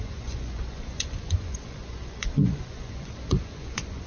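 Plastic LEGO bricks being handled and pressed together by hand: a few faint, scattered clicks, with two louder, duller knocks a little past halfway.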